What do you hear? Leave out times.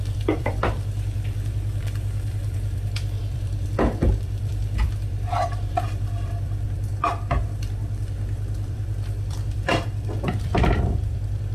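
Wooden spatula knocking and scraping in a nonstick frying pan while an omelette is cooked.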